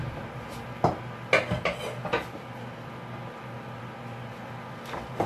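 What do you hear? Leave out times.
Wooden spatula knocking against the side of a pan while stirring water spinach leaves.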